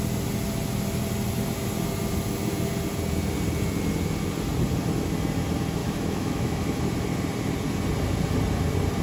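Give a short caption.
A 3-in-1 shredder-type plastic film recycling and pelletizing machine running steadily, with a loud, even machine drone and a constant hum through it.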